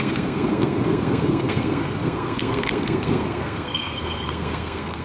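Steady low background hum of an open-air place, with a few scattered sharp clicks and taps in pairs and a brief faint whistle-like tone.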